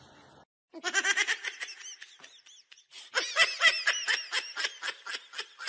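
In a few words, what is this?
laughter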